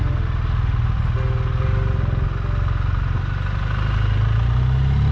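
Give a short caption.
Motorcycle engine running on the road.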